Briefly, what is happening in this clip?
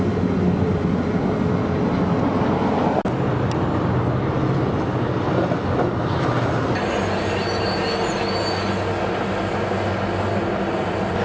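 Heavy tracked hydraulic excavators working a building demolition: a steady, loud diesel drone with occasional knocks. The sound changes a few times as the shots cut.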